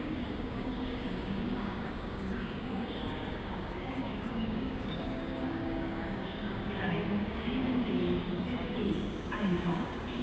Trankgasse, Köln, Duitsland - Köln Hauptbahnhof
Binaural recording of general atmosphere at the platforms.